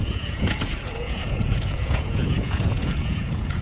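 Radio-controlled car driving over beach pebbles: a steady low rumble with many small clicks and rattles of stones under the wheels, and wind buffeting the microphone.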